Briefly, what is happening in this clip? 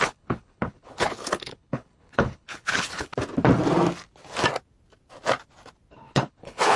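Unpacking noise: cardboard and packing foam scraping and rustling, with thunks as metal machine parts are pulled out and set down on a table. It comes as a quick, irregular run of short knocks and scrapes.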